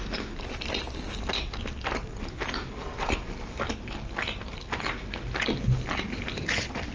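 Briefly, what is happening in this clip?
Close-miked chewing of puri, a deep-fried bread, with mutton curry: an irregular run of short wet mouth clicks, with a few louder bites scattered through.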